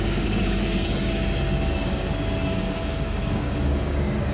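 Sailboat's inboard diesel engine running steadily while motoring slowly.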